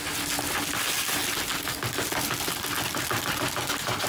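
Loose glitter sliding off a curled sheet of card and pouring into a small tub: a steady hiss with many small ticks, which grow thicker in the second half.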